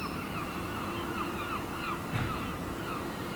Scarborough, UK - Summer, St Mary's Church, Scarborough, UK
Binaural field recording at St Mary's Church, Scarborough, UK. Slight wind noise. Birds, seagulls, church bells